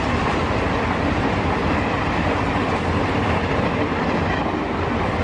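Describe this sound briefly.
Indian Railways express train passing at speed. The rumble of the coaches cuts off abruptly.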